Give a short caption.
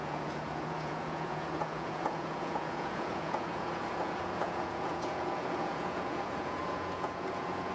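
A vintage bus's engine and drivetrain heard from inside the saloon on the move, rising in pitch as the bus pulls away and accelerates.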